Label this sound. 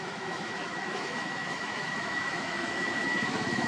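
engine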